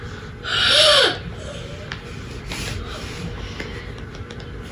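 A single short, breathy vocal noise from a person, with a squeaky pitch that rises and falls, about half a second in. Otherwise only faint room sound.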